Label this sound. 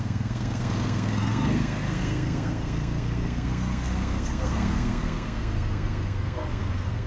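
vehicle engine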